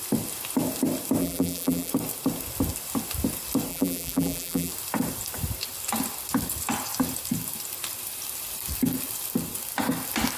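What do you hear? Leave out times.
Chopped onions sizzling in hot oil in a nonstick pot as they fry toward brown, stirred with a wooden spatula. The spatula scrapes and knocks against the pan, a few strokes early on.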